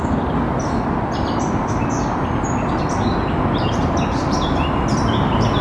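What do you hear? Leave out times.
Freight train of box wagons rushing past on the rails.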